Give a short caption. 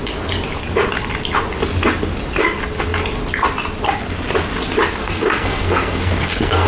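Close-miked eating of a ripe, juicy Jamaican mango by hand: wet biting, sucking and chewing of the flesh off the fruit, with many short, sharp mouth clicks and smacks.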